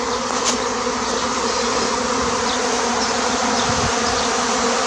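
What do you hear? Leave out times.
Honeybee swarm clustered on a tree trunk, buzzing with a steady hum.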